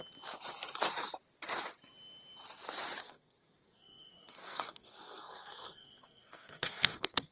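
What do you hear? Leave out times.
Repeated sharp chops and knocks of a tool striking wood.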